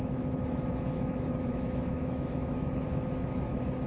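Steady running noise inside a moving diesel passenger train: low wheel-and-track noise with a constant engine hum.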